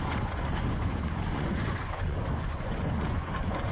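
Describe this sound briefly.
Mountain bike tyres rolling over dry fallen leaves on a dirt singletrack, with the bike rattling and wind buffeting the microphone.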